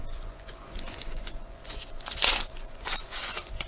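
Foil wrapper of a 2021 Panini Mosaic baseball card pack being torn open and crinkled by hand. It is a run of rustles and rips, the loudest tear about two and a half seconds in and another just after three seconds.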